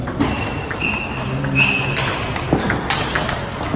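Table tennis rally: the celluloid-type ball clicking sharply off the bats and the table at an uneven pace, with a few short high squeaks in the first half.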